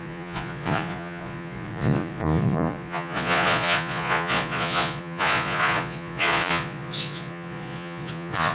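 Dishes being handled: a spoon clinking against a plastic takeaway tray and ceramic bowls knocking on a wooden table, a string of irregular knocks and clinks with the sharpest ones about two and a half seconds in and near the end, over a steady low hum.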